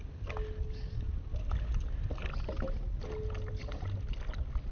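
Hands sloshing peeled potatoes around in a metal basin of water while washing them, with small scattered knocks and clicks.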